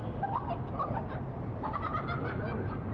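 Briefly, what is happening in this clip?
People laughing.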